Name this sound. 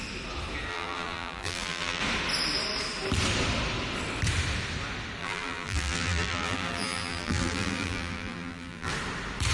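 basketball bounce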